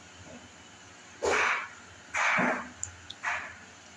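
A dog barking three times, about a second apart, the third bark fainter than the first two.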